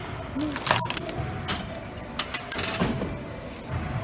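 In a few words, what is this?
jingling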